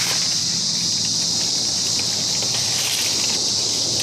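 Insects buzzing in a steady, unbroken high-pitched drone, with a couple of faint rustles about a second in and near the end.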